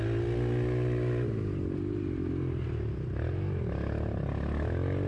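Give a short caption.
Small off-road motorbike engine being ridden hard, its pitch climbing and dropping again and again as the throttle is opened and closed.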